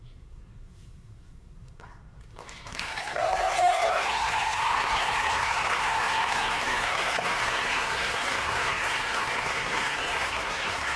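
A theatre audience bursts into applause about two and a half seconds in and keeps clapping steadily, with a few cheers and whoops near the start of the clapping.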